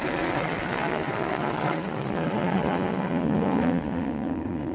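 Jet engine noise from the nine Alpha Jet trainers of the Patrouille de France flying past in formation, a steady rushing sound that grows duller and lower near the end as they move away.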